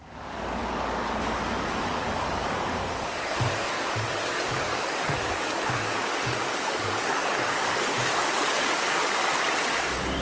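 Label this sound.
footsteps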